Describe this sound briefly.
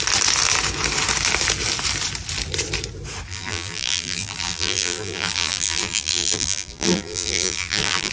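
Dyed gym chalk blocks crushed and crumbled by hand: a continuous crunching and crumbling, broken by several sharp snaps as blocks are snapped in two.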